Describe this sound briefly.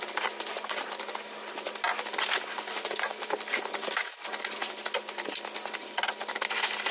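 Camping and hunting gear being handled and packed: bags and fabric rustling and crinkling, with many scattered clicks and knocks.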